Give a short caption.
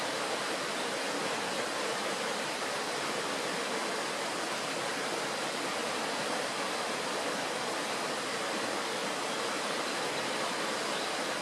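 Shallow mountain stream rushing steadily over a stony bed, an even, unbroken sound of flowing water.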